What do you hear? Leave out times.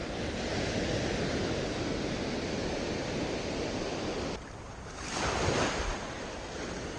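Ocean surf breaking and washing up the beach.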